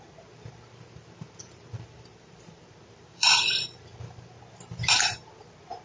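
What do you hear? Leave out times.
Metal spoon stirring boiled chickpeas, potato and onion in a glass bowl: soft, quiet mixing.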